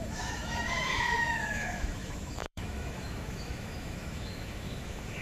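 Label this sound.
rooster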